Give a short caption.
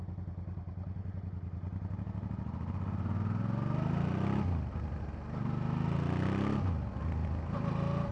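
2005 Suzuki DL650 V-Strom's 645 cc V-twin through its stock silencer, heard close to the exhaust.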